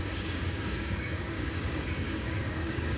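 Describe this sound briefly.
Loaded crude-oil tank cars of a heavy freight train rolling past close by: a steady rumble of steel wheels on rail with clickety-clack over the rail joints.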